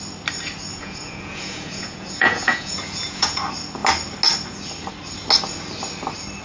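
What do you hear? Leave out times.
A spoon clinking and scraping against a bowl at irregular intervals while stirring ground peanuts with honey into a sticky mass.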